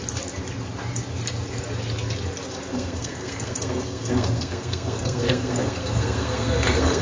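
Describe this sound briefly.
Oil sizzling and crackling around vegetable lollipops deep-frying in a kadai, a steady bubbling hiss with many small pops throughout.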